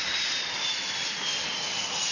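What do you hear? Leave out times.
F/A-18 Hornet's twin jet engines running on a carrier deck, a steady jet roar with a high turbine whine.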